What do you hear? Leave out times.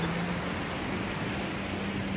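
Small lake waves washing onto a sandy shore, with wind on the microphone and a steady low hum underneath.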